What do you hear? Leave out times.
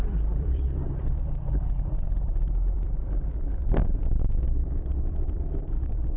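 Driving noise inside a car picked up by a dashcam: a steady low rumble of engine and road.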